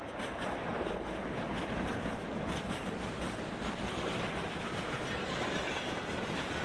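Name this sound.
freight train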